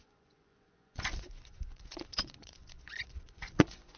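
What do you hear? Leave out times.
Handling noise in a small garage: scattered clicks, knocks and rustling of a person moving about with the camera and gear.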